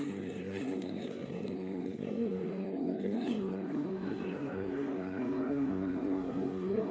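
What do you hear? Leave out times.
A motorcycle engine running steadily at an even, low pitch.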